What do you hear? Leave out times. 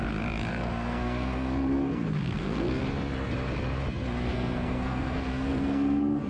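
Dirt bike engine heard from on board while riding a motocross track, revving up and dropping back over and over as the throttle opens and closes through the turns and straights, over steady wind rush.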